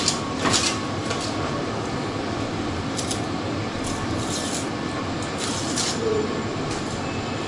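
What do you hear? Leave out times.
Cheese being grated, heard as short runs of scraping strokes over a steady background hum.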